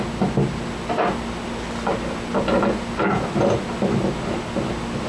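Light scattered clicks and knocks of plywood rack pieces and small metal hardware being handled during assembly, with a few slightly louder taps.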